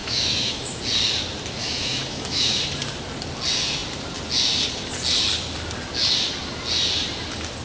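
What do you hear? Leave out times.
Forest ambience with animals calling over and over.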